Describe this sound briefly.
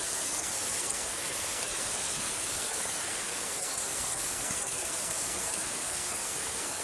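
Steady rushing hiss of water pouring over a low dam, even and unbroken.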